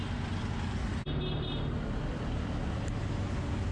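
Motor engine rumble as an auto-rickshaw (tuk-tuk) passes close by in a narrow street: a steady low drone of traffic. The sound breaks off for an instant about a second in, then the engine rumble carries on.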